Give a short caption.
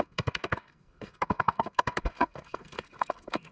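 Hammer blows on wood and nails, coming in runs of quick strikes with short pauses between, some hits ringing.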